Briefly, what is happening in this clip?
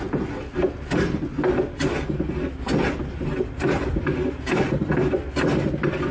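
Hand tool worked back and forth along the edge of a wooden board.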